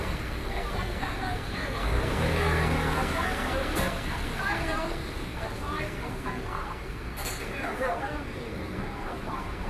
鹽埕區中原里, Kaoshiung City - In the restaurant
In the restaurant, Traffic Sound
13 May 2014, ~21:00